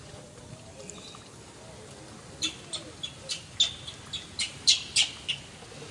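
A small bird chirping: about a dozen short, sharp, high chirps in quick succession over roughly three seconds, starting near the middle.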